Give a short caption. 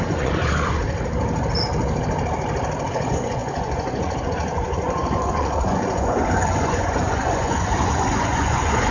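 Bajaj Discover 150F motorcycle's single-cylinder four-stroke engine running steadily while riding, with wind and road noise on the phone's microphone.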